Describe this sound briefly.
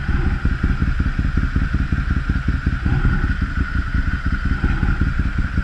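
Ducati Monster 796's air-cooled L-twin engine running steadily under way.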